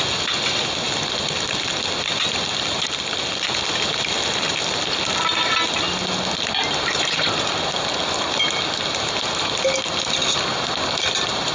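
Wood fire crackling inside a Bushbox XL twig stove: a steady hiss with many sharp, irregular pops throughout.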